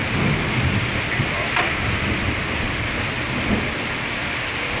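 Rain falling during a thunderstorm, with a low rumbling throughout and one short, sharp click about two seconds in.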